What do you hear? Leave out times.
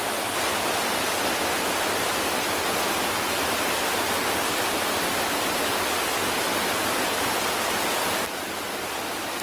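Waterfall rushing, a loud, steady wash of water noise.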